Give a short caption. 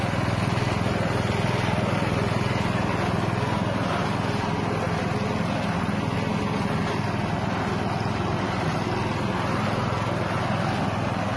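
A 6.5 hp single-cylinder petrol engine running steadily under load, belt-driving a hammer mill that grinds fresh galangal root.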